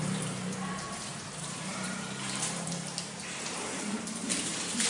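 Water running from a wall tap and splashing as a man washes his hands and arms for ablution (wudu), with a low steady hum under it that fades out about three seconds in.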